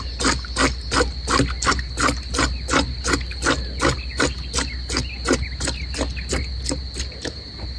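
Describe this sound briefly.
Milk squirting from a cow's teats into a plastic bucket during hand milking.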